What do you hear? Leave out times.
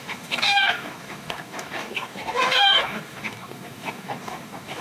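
Domestic chickens clucking.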